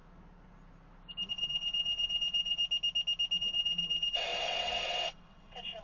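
Fire dispatch alert: a high beep pulsing rapidly, about eight beeps a second for some three seconds, then a short, loud burst of radio static before the dispatcher's voice comes through.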